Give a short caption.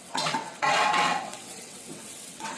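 Grated carrot and chopped onion sizzling in a frying pan while a metal slotted spoon stirs and scrapes them against the pan.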